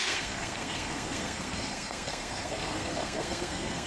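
Steady trickle of a small stream, with faint bird chirps; a sharp knock, quickly repeated, at the very start.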